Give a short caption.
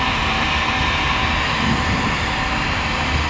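Small electric cooling fans on an RC truck's speed controller and motor running with a steady whine.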